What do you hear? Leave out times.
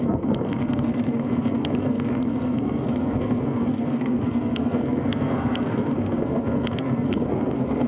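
Riding noise picked up by a bicycle-mounted action camera on an asphalt road: a steady drone of tyre and wind rumble, with many small rattling clicks from the mount.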